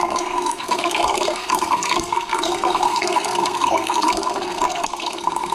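Water poured vigorously into a drinking glass, splashing loudly as it drives large bubbles under the surface; the noise comes from those bubbles being formed. The pouring stops just before the end.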